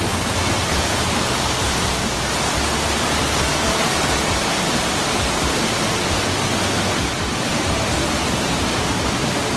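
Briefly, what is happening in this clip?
Steady rush of a small mountain stream cascading over rocks.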